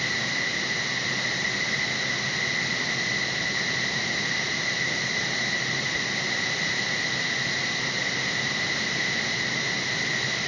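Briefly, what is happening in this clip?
Twin General Electric F110 turbofans of an F-15SG running steadily at idle after start-up: a constant high turbine whine over a steady hiss.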